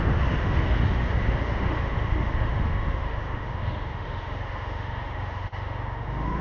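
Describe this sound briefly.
Motor scooter riding along a city street, heard from a helmet camera: the engine running steadily under wind noise on the microphone.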